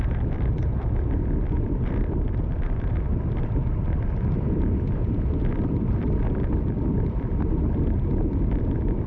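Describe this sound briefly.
Steady wind rush on the microphone, loud and unbroken, with a faint steady whine and scattered small clicks.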